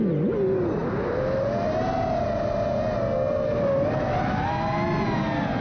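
Electric motors of a small FPV drone in flight, whining with a pitch that dips low and wobbles at first, then climbs about half a second in and keeps wavering up and down with the throttle.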